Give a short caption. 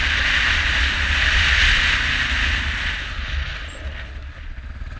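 ATV engine running under way on a dirt trail, with wind buffeting the microphone.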